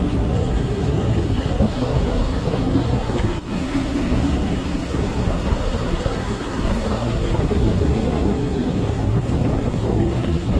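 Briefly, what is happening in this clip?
Wind buffeting a motorcycle vlogger's microphone while riding: a steady, loud rumble with hiss over it, drowning out any engine or road sound.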